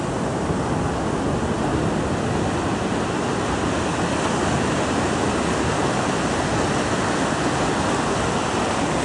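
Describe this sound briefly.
Ocean surf breaking and washing up the beach: a steady rush of foaming waves.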